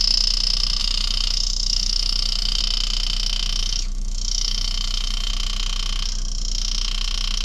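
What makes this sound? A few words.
engraving handpiece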